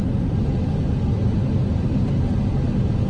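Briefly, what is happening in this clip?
Steady cockpit noise of an Airbus A320 descending on approach: a loud, even low rush of airflow and engine hum that does not change.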